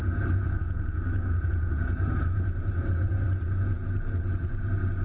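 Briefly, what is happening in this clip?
M35A2 2.5-ton military truck's turbocharged multifuel diesel engine running at a steady, even speed, a constant low hum with no revving.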